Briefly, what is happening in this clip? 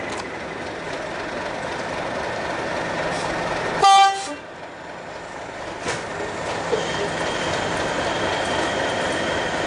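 Class 117 first-generation diesel multiple unit drawing into a platform and running past.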